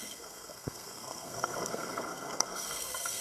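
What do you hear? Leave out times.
A scuba diver breathing through a regulator underwater.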